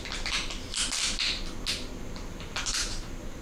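Small plastic salad dressing packet crinkling and crackling as it is worked with fingers and teeth to tear it open, which is hard to do. A string of short crackles, with a sharper one near the end.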